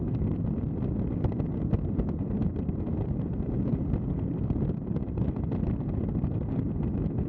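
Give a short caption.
Wind buffeting the microphone of a camera on a moving vehicle, over the low rumble of the vehicle driving uphill. A steady, even noise, heaviest in the low range.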